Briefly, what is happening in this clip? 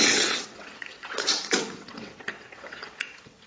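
Close-up eating sounds: sucking and chewing on the soft, gelatinous skin of a braised pig's trotter, in irregular wet bursts.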